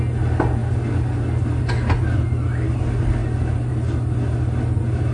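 Light clicks and knocks of dishes and utensils as chopped leafy greens are handled in a glass bowl: one a little under half a second in and two close together around one and a half seconds in, over a steady low kitchen hum.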